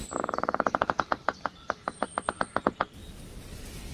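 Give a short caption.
Outdoor nature ambience with birds chirping in short repeated calls.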